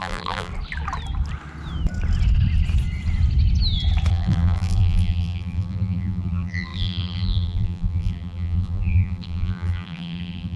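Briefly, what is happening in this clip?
Songbirds calling in short repeated phrases over a steady low rumble.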